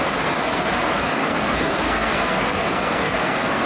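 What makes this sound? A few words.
stream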